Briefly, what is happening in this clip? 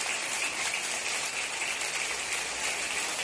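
Large stadium crowd applauding steadily, with faint voices now and then over the clapping.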